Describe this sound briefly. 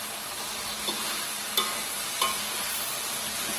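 Pork pieces frying and sizzling in soy sauce in a wok while being stirred and turned, a steady hiss with a few sharp clicks of the fork and spatula striking the pan.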